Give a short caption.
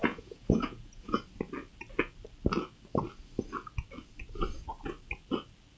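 A person chewing a mouthful of crunchy takoyaki-flavoured rice crackers, with quick, irregular crunches.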